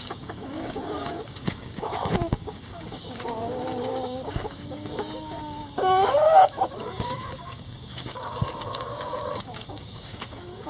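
A flock of backyard chickens clucking and giving drawn-out calls, with one louder call rising in pitch about halfway through, over a steady high hiss.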